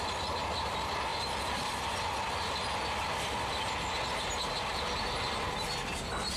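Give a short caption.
Crawler bulldozer working, its steel tracks squealing and clanking steadily over the low rumble of the diesel engine.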